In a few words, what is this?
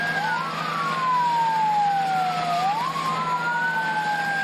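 siren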